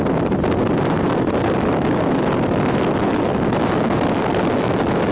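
Loud, steady rush of wind and road noise pouring in through an open car window while driving, buffeting the microphone.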